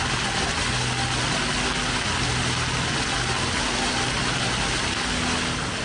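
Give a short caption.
Fountain jets spraying and splashing, a steady hiss of falling water.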